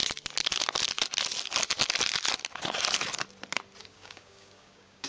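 Foil Pokémon booster pack wrapper crinkling as it is handled and opened, a dense crackle for about three and a half seconds that then stops, with one short crinkle near the end.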